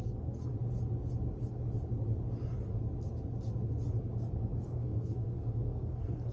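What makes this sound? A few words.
razor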